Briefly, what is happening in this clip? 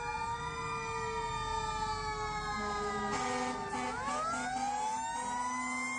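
Several fire engine sirens wailing at once, their rising-and-falling tones overlapping throughout.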